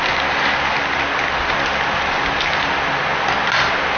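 Scissors cutting and plastic wrap crinkling as black plastic wrapping is cut and peeled off a shoebox, with faint crackles and one short, sharp tear about three-quarters of the way in, over a steady hiss.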